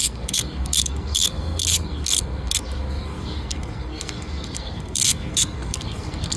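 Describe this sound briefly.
Socket ratchet clicking in quick runs as the fuel rail bolts are tightened, over a low steady rumble.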